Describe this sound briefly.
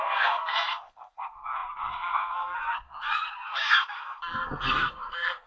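A group of geese honking, many calls overlapping in busy bursts.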